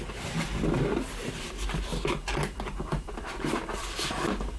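Cardboard shipping box being folded and handled, a run of irregular light creases, taps and rustles with a few sharper snaps in the second half.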